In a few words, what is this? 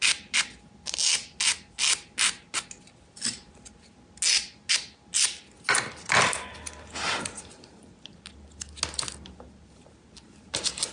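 nail file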